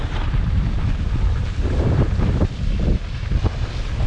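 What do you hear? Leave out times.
Wind rumbling on the microphone while skiing downhill, with skis hissing and scraping over packed, tracked-up snow.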